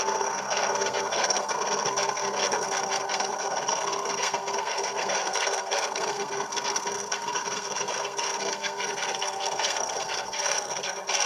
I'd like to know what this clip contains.
Sound effects > Objects / House appliances
A broken fan heater, On, working and Off. I was using DJI Mic 2 for this recording.